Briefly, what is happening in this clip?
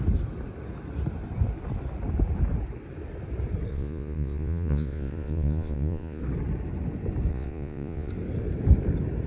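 Wind buffeting the microphone, heard as an uneven low rumble with occasional clicks.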